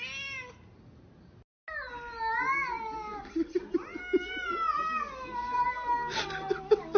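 A cat's short meow, then after a brief break a long, drawn-out meow that wavers up and down in pitch for several seconds.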